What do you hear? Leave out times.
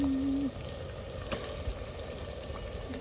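Green masala paste and marinated chicken sizzling as they fry in a hot pot, with a ladle stirring.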